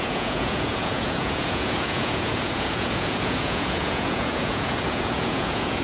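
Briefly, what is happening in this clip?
Waterfall in heavy monsoon flow: a steady, even rushing of falling water.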